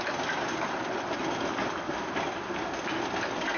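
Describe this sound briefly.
TTC Flexity Outlook streetcar running through a tram-track intersection, its wheels clacking and clicking over the crossings and switches.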